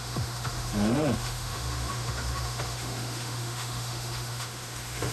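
Butter and chopped vegetables sizzling gently in a wok over a steady low hum. A short hummed voice note rises and falls about a second in.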